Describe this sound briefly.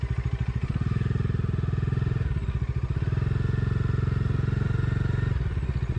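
Motorcycle engine running at low speed, a steady rumble with a regular firing beat, as the bike rolls at walking pace among cattle.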